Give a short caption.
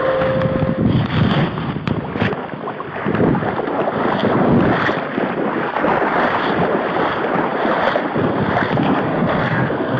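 Someone wading through shallow water and reeds: irregular splashing and swishing of stems against body and microphone, coming in uneven surges.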